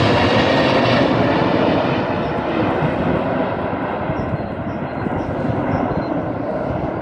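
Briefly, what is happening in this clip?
Airbus A330 twin-engine jet on final approach with its landing gear down, passing low overhead.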